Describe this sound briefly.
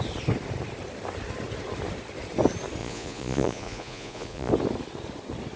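Wind rumbling on a phone microphone, carried while walking.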